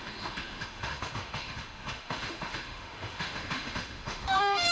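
Train wheels clicking over rail joints, then a loud two-note train horn near the end, its second note lower.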